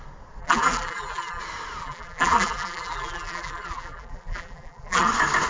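Starter motor of a 2005 Toyota Matrix 1.8L cranking the four-cylinder engine in three short bursts, each fading away with a falling whine. The starter is powered straight from battery positive through a jumper wire on its solenoid terminal, with the key off, so the engine turns over without firing. This shows the starter and its main cable are good and the engine is not seized.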